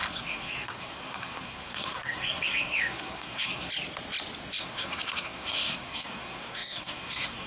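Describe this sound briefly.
Shrike singing a varied string of short, sharp clicks and brief chirps.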